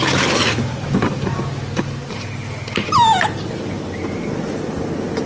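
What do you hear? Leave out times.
Baby macaque squealing.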